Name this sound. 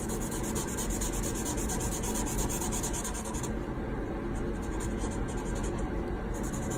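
marker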